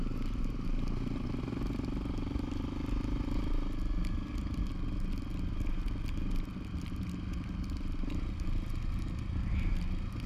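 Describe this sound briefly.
Motorcycle engine running steadily while riding a dirt road, heard from the bike itself, with a dense crackle of wind and road noise.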